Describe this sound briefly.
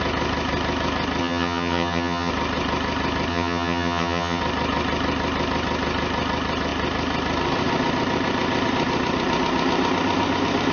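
David Brown 1212 tractor's four-cylinder diesel engine idling steadily, freshly swapped in and on its first run.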